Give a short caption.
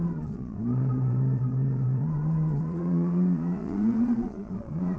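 Citroën Saxo rally car's four-cylinder engine, heard from inside the stripped cabin, revving up and dropping back through gear changes as it is driven hard.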